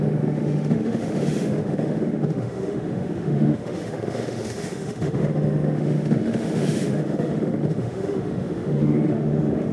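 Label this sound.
boat engine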